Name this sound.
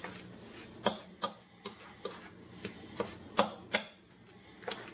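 fork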